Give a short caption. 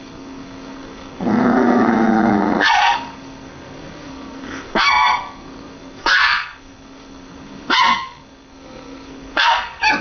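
Chihuahua barking in play.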